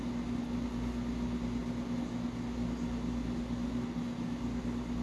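A steady low hum over a faint even hiss, with no change in pitch or level and no distinct events.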